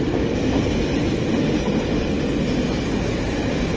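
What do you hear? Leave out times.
Long freight train of sliding-wall covered wagons rolling past close by, a loud, steady rumble of steel wheels on the rails.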